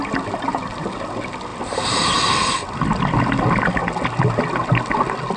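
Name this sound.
scuba regulator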